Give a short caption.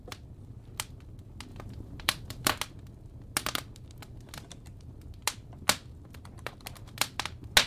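Burning firewood crackling: irregular sharp pops and snaps, some much louder than others, over a low steady rumble.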